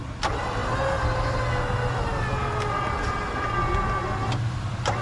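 A vehicle's engine or winch motor running under steady load in the snow, with a whine that holds and drifts slowly in pitch over a low hum. Two sharp knocks, about half a second in and near the end.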